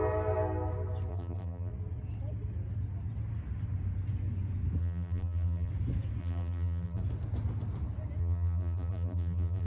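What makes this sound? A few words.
train horn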